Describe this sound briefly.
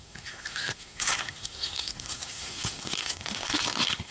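Plastic Kinder Surprise capsules being handled, with scattered sharp clicks and knocks as one is pulled open.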